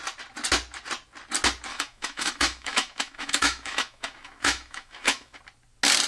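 Plastic Nerf dart blaster being handled and worked: a sharp plastic clack about once a second with lighter clicks between, then a short rasp about six seconds in and a few last clicks.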